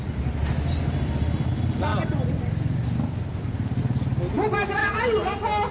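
Busy street sound during a procession on foot: a steady low rumble of road traffic, with people's voices talking about one and a half seconds in and again near the end. The sound drops out briefly at the very start.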